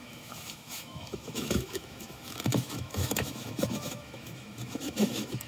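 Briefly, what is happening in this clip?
Light rustling, scraping and small knocks of toys being handled and moved about, in scattered bursts.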